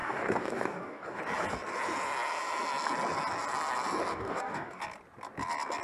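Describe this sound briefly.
A hooked blue shark splashing and thrashing at the boatside.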